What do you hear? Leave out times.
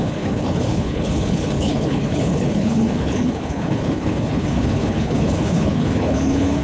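Riding inside a moving city bus: a steady rumble of engine and road noise.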